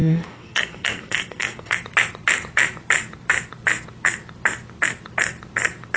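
A short hummed "mm", then a steady run of sharp clicks, about four a second, for some six seconds.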